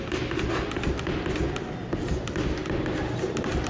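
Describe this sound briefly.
Chalk writing on a chalkboard: a string of quick taps and short scratches as the letters are written.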